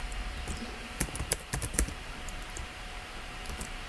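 Typing on a computer keyboard: a run of irregular keystroke clicks, most of them in the first two and a half seconds.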